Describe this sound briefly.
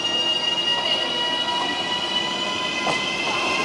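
Auckland AM class electric multiple-unit train pulling away from the platform: its traction motors whine in several tones that climb steadily in pitch as it gathers speed, over the rumble of wheels on rail, growing louder as the cars pass.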